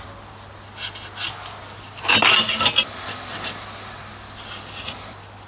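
A toothed steel segment cut from a sprocket ring set down on a wooden workbench, clinking and ringing in a short clatter about two and a half seconds in. A paint marker scratches faintly on the steel before and after.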